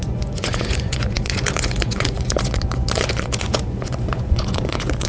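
Clear plastic bag and the paper wrapping inside it crinkling as they are handled and pulled open, with irregular crackles throughout.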